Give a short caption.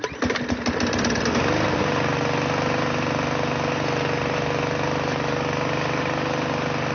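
Yardmax 21-inch mower's Rato 170 cc overhead-valve engine pull-started: a few recoil pulls.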